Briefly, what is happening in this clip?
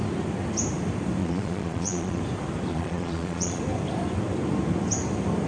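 A bird calling in woodland.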